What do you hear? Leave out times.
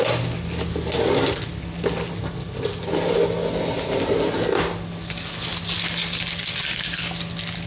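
Handling noises on a wooden drawing board: scattered knocks and clicks, with several longer rustles of masking tape being peeled off the edges of a watercolour sheet.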